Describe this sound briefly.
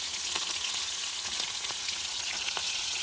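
Whole fish sizzling as they fry in hot oil in a wok: a steady, dense crackling hiss, with a few sharp clicks and light knocks.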